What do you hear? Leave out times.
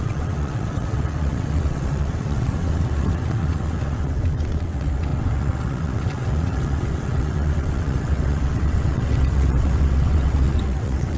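Engine and road noise of a moving vehicle.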